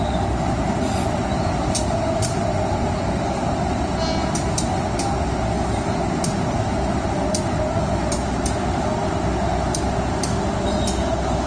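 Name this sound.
train horn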